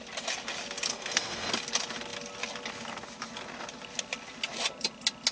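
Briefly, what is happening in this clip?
Sporadic small clicks and crackles of people eating chicken biscuits inside a closed truck cab, over a faint steady hum.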